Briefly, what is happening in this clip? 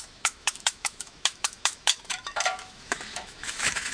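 Knife blade shaving a thin wooden stick while rough-carving cooking chopsticks.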